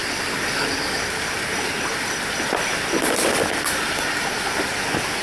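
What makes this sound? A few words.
outdoor ambience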